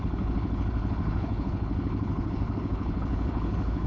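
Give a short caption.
Suzuki DR-Z400's single-cylinder four-stroke engine running while the motorcycle is ridden.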